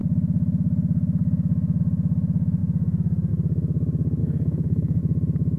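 Polaris Sportsman XP 850 ATV's parallel-twin engine idling steadily with an even, fast pulse.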